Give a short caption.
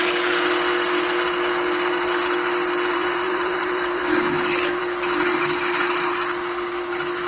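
Electric drill running steadily while re-drilling the holes in a riding-mower deck sheave to a quarter inch.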